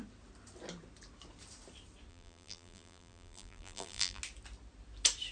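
Close-up eating sounds from a seafood meal: wet chewing and squishing, with scattered sharp clicks as crab, shrimp and mussels are picked apart by hand.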